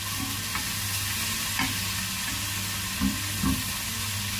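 Sausages wrapped in streaky bacon sizzling steadily in hot oil in a frying pan, with a sharp click a couple of seconds in and a few low knocks as they are turned in the pan.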